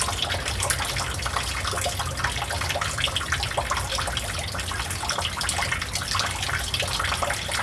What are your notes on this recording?
water, noise, water droplet, water droplet falling from the roof